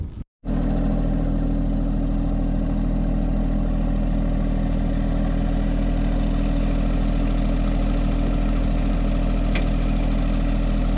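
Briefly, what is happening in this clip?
A John Deere compact tractor's diesel engine idling steadily.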